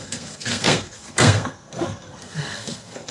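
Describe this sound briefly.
Plastic clicks, knocks and rattles as the drum-and-toner cartridge assembly of a Brother DCP-L2540DW laser printer is slid back in and seated by hand.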